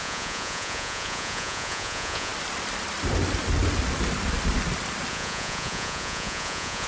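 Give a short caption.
Heavy rain falling with a steady, even hiss.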